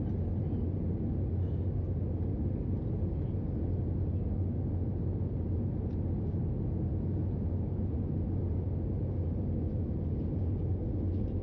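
Steady low drone of an Airbus A321-211 airliner in flight, heard inside the cabin at a window seat beside the wing: engine and airflow noise from its CFM56 turbofans, constant throughout with a deep hum at the bottom.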